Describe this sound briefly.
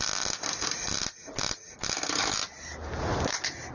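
MIG welder stitch-welding a sheet-steel sill panel.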